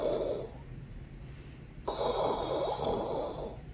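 A man making two heavy, raspy breaths into his microphone, the second one longer, imitating the masked killer's breathing through a gas mask.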